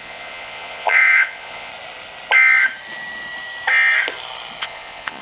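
Weather alert radio sounding the EAS end-of-message code: three short data bursts, each about a third of a second and about 1.4 seconds apart, with radio hiss between them. They mark the end of the warning broadcast.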